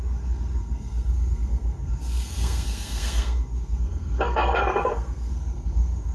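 Breathy exhales from a lifter doing barbell back squats, about one every four seconds, over a steady low hum. A brief louder sound comes about four seconds in.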